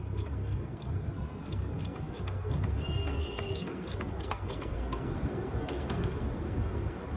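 Socket ratchet clicking in quick runs as the handle is swung back and forth, undoing a nut on an old moped frame, with a brief high squeak about two and a half seconds in. A steady low rumble runs underneath.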